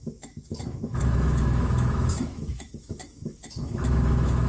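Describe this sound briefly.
Holzapfel CH110 twin-cylinder model marine steam engine running on compressed air from an airbrush compressor.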